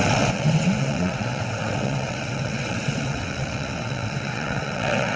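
Steady outdoor street and traffic noise, a continuous hum of passing and idling vehicles with no distinct event.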